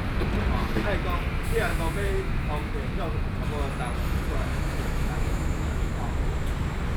Linsen N. Rd., Zhongshan Dist. - soundwalk
Walking on the road （ Linsen N. Rd.）from Nanjing E. Rd. to Minsheng E. Rd., Traffic Sound, Binaural recordings, Zoom H4n + Soundman OKM II
Taipei City, Taiwan